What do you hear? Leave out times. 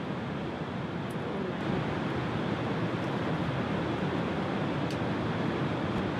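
Steady rushing of running water, with a few faint clicks of a chef's knife cutting through steak onto a wooden board.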